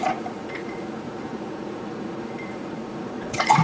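Vodka poured from a bottle into a glass container over ice cubes: faint, steady pouring.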